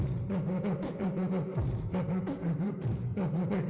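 A man beatboxing into a microphone: sharp mouth-made drum clicks about four a second over a low, wavering hummed tone.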